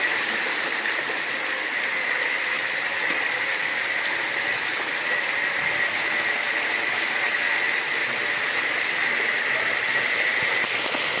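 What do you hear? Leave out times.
A van driving through floodwater: a steady rush of water around the wheels, with a motor running underneath and a constant high whine.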